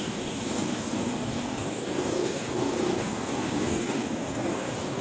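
Busy street ambience: a steady rumble of passing motor traffic mixed with the background noise of a market.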